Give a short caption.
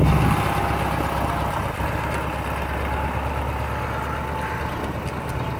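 Air-cooled Volkswagen flat-four engine of a VW-powered Ed Roth trike, running as the trike rides up, passes close by and rides away.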